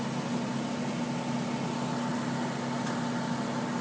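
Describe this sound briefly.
Fire engine's engine running steadily, a constant hum with a steady tone.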